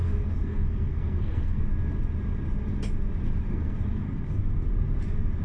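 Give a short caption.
Interior of a Scania OmniLink CK270UB city bus under way: the steady low rumble of its nine-litre five-cylinder diesel engine mixed with road noise, with a few sharp interior rattles and clicks.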